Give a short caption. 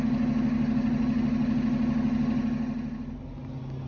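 City transit bus engine running close by with a steady loud drone while the bus stands at the stop.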